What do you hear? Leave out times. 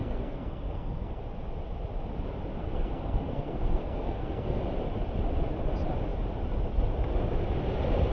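Wind rushing over the microphone of an action camera during a tandem paraglider flight.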